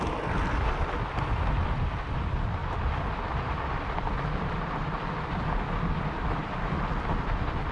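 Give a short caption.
Steady rumble of a bicycle rolling fast down a sandy gravel trail: tyres on sand and gravel, with wind buffeting the microphone.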